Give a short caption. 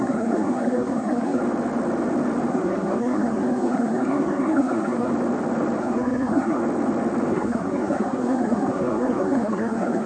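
A steady, unchanging low rumbling noise with no events in it.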